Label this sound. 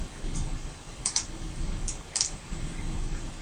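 computer mouse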